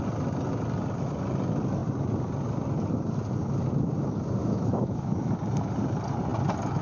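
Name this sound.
tractor engine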